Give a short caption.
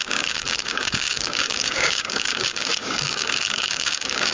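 Rattling and road noise picked up by a camera on a homemade clip mount on a bicycle climbing a steep paved hill.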